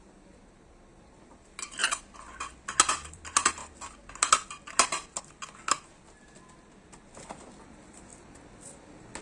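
Metal twist-off lid being screwed onto a glass pickle jar: a run of sharp clicks and scrapes starting about two seconds in and lasting about four seconds, then a few faint taps near the end.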